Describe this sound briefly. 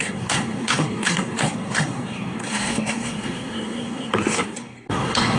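Knife and metal tongs knocking on a cutting board as fried chicken is handled and cut.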